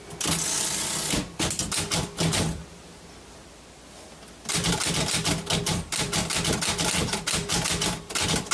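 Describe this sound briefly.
Royal manual typewriter being typed on.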